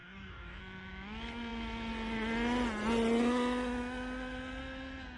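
Small glow-fuel nitro engine of an HSP 1/10 scale short course RC truck running under throttle. Its pitch climbs and it grows louder from about one and a half seconds in as the truck speeds up, peaks around the middle with a brief dip in pitch, then slowly eases off.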